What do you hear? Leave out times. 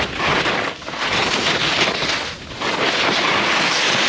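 Skis carving on snow while the filmer follows.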